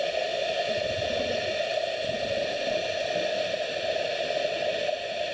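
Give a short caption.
Steady underwater hiss picked up through a camera in a pool, with a low rumble of a diver's scuba regulator exhaling bubbles several times.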